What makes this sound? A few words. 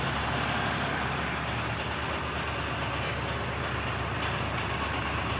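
tractor engine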